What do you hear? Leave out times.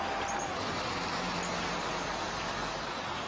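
Loaded flatbed truck manoeuvring in reverse, its engine running and rising in two spells.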